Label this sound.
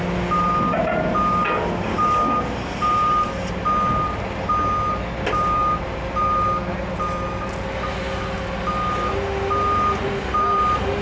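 backup alarm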